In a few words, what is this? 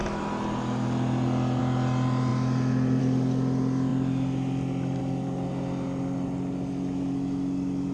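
motorboat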